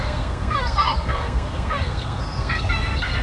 pond in the middle oismae, the utopia of an ideal city